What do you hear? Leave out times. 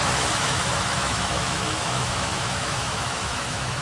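Four turboprop engines of a ski-equipped LC-130 Hercules running as the aircraft rolls past and away across the snow: a steady propeller drone with a low hum under a broad hiss. It fades as the plane moves off.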